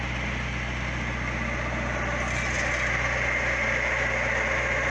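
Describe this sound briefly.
Tractor engine running steadily, driving the hydraulics of a grab crane loading manure.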